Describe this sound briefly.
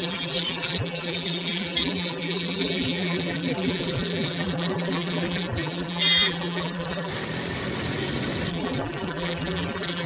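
Road traffic heard from a moving vehicle: a steady engine drone with wind and road noise.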